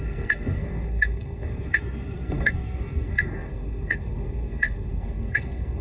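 Tesla Model X turn-signal indicator ticking steadily, about three ticks every two seconds, signalling a turn, over the low hum of the cabin.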